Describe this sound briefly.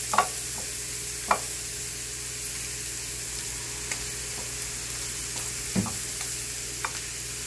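Ginger, garlic and shallots sizzling gently in olive oil on a low flame, a steady hiss, while a wooden spatula stirs spice powders and water into a paste in a glass dish, with a few light knocks of the spatula against the dish.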